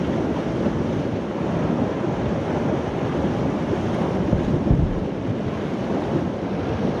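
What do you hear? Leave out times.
River whitewater rushing steadily through a small rocky rapid, close to the microphone.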